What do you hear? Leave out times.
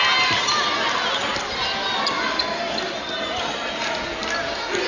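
Basketball being dribbled on a hardwood arena floor, with sneakers squeaking on the court over a low murmur of voices.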